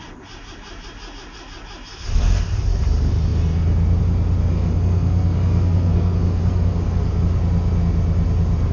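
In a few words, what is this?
truck engine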